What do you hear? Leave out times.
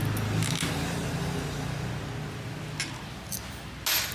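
Hand tools clicking against metal bolts and engine parts while bolts are tightened on a motorcycle engine. A few sharp clicks.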